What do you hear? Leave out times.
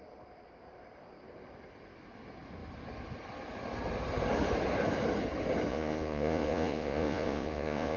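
Keikyu Main Line electric train passing through a station at speed without stopping.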